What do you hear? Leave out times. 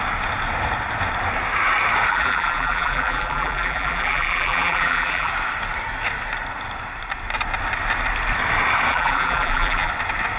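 Wind rumbling on the microphone of a handlebar-mounted action camera on a moving bicycle, under a steady road noise.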